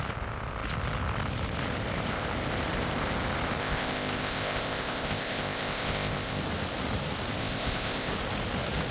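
Steady, loud rushing of wind and road noise from a moving vehicle.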